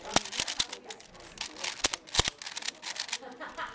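Plastic 5x5 Rubik's cube being turned rapidly by hand: a fast run of clicks and clacks as its layers are twisted. The sharpest snaps come about half a second, two seconds and two and a half seconds in.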